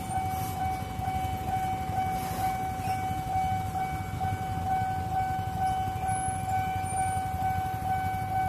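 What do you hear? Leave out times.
Railway level-crossing warning alarm sounding continuously: a steady high ringing tone with a quick, even pulse, warning that a train is approaching. Idling motorcycle and traffic engines rumble underneath.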